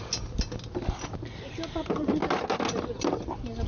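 Metal sockets and hand tools clinking as they are dropped and fitted back into a plastic socket-set case, a quick run of small clicks, with a low knock about half a second in.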